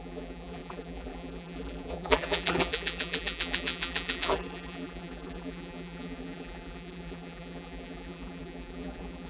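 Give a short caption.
Smartphone camera shutter firing in burst mode.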